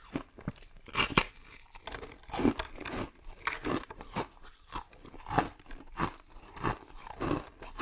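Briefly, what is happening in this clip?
Crisp, crackling crunching of freezer frost as it is broken apart by hand and bitten and chewed: many sharp little crackles, irregular and closely packed.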